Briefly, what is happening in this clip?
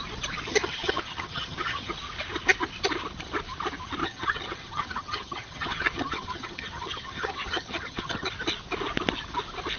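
Large flock of mallards feeding on the ground: a dense patter of quick clicks from bills pecking at food, with quacking mixed in.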